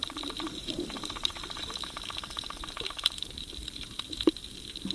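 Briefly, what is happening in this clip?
Muffled underwater sound as heard by a camera in the sea.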